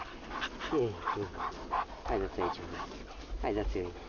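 Large Romanian shepherd dogs playing: about five short whines and yelps, each falling steeply in pitch.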